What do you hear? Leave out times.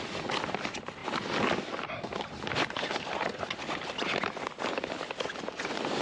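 Stiff mainsail cloth rustling and crinkling, a dense irregular run of crackles, as it is pushed and folded by hand into a boom bag.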